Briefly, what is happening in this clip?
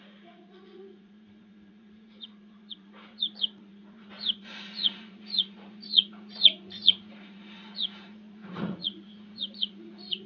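Kadaknath chicks peeping.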